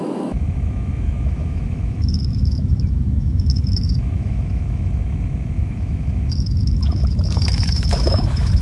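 Wind rumbling on the microphone, with the high whirr of a spinning reel being cranked as a hooked fish is reeled in from the shore. The whirr comes in two spells, the second joined by rattling clicks near the end.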